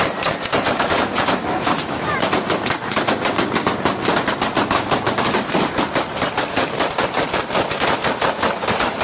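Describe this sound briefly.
Batteria alla bolognese.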